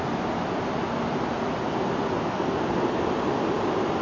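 CRH2C high-speed electric multiple unit rolling slowly along the platform: a steady rumble of wheels and running gear with a faint steady hum, growing slightly louder near the end.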